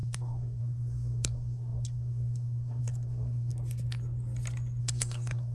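Small, irregular clicks and taps of the plastic and metal parts of an IP67 RJ45 connector being handled and pushed together by hand, over a steady low hum.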